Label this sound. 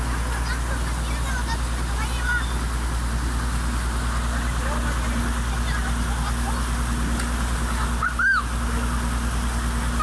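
rushing water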